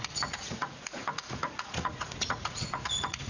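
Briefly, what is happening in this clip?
Celluloid-style table tennis ball struck back and forth in a fast rally: rapid, irregular sharp clicks of the ball on the bats and table. Short high squeaks of players' shoes on the court floor come in between.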